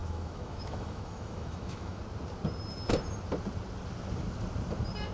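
Street traffic noise running steadily, with one sharp knock a little past two and a half seconds in and a short, high toot near the end.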